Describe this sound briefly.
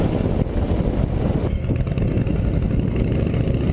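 1956 Harley-Davidson Panhead's 74 cubic inch V-twin, fitted with an Andrews J cam, running steadily.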